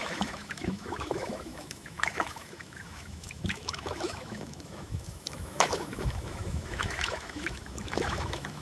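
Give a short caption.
Kayak paddle strokes: the blade dipping and splashing in the water at uneven intervals.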